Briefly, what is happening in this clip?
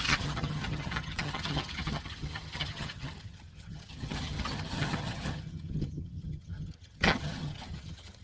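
Dried sheep-dung fuel cakes (tezek) poured from a woven plastic sack into metal stove buckets.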